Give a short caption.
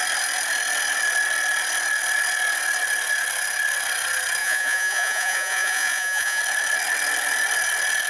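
Homemade angle grinder driven by a 12-volt 775 DC motor, its cutting disc grinding into an iron rod with a steady high-pitched whine.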